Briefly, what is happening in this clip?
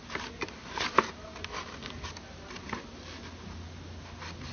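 Construction paper being handled and pressed together: rustling and crinkling in bursts, with scattered small taps and clicks.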